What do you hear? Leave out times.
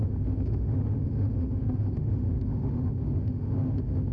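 Steady low rumble of a Carrera CX bike riding on the road: tyre noise, frame vibration and wind picked up by a handlebar-mounted action camera.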